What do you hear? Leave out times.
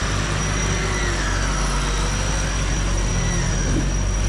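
Off-road 4x4 running, a steady low engine drone with a whine that rises and falls in pitch.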